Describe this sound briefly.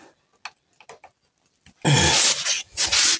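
A few faint clicks as pliers crimp the clip tabs of a radiator's plastic top tank.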